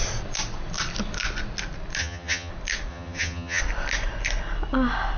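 A quick, even run of about a dozen crisp clicks, roughly three a second, from hands working at something small.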